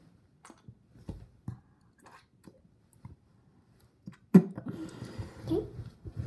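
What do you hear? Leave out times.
A terry cloth rubbing over a child's lips and face in short, scattered strokes as lipstick is wiped off.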